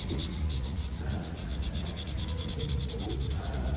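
Felt-tip marker scratching across paper in a fast run of short back-and-forth strokes, drawing a tight squiggle.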